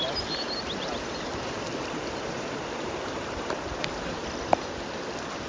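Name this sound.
outdoor ambience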